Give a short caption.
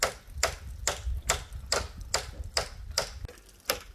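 Hammer driving nails into a wooden batten on a post.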